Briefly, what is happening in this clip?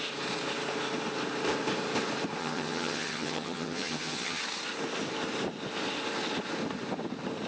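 Wind and road noise from an Audi 80 Avant Quattro driving slowly on a packed-snow road, heard from beside the car, with a steady engine hum underneath.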